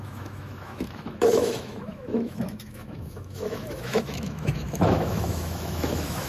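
A plow truck's engine running steadily, with several sharp knocks and scrapes over it, the loudest about a second in and again about four and a half seconds in.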